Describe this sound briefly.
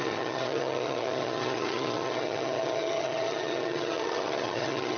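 Stihl BG 86C handheld leaf blower, its small two-stroke engine and fan running steadily at a constant speed.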